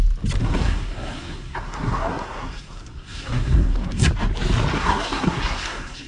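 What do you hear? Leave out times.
Water splashing and sloshing around a fishing kayak while a hooked bass is fought on the rod, coming and going in patches, with a few sharp knocks.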